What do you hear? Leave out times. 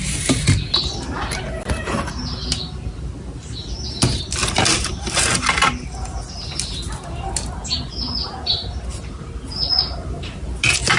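Plastic and metal parts of a cassette stereo unit clicking, rattling and scraping as the unit is taken apart by hand.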